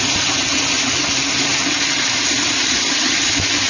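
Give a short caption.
Water running steadily into a chicken waterer, topping up its low water level; the rushing hiss starts suddenly and carries on without a break.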